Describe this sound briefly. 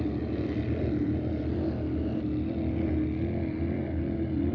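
Racing powerboat engines running hard: a loud, steady drone whose pitch wavers up and down, its brightness slowly fading as the boats pull away.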